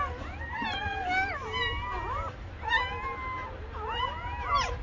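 Newborn Belgian Malinois puppies crying: high-pitched mewing squeals, several at once, rising and falling in pitch.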